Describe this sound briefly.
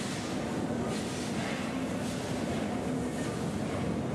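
LMS Royal Scot class 4-6-0 steam locomotive 46115 Scots Guardsman rolling slowly past with its train, a steady sound of wheels running on the rails.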